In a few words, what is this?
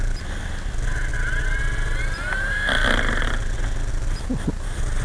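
RC helicopter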